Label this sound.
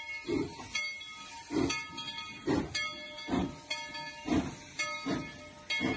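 locomotive bell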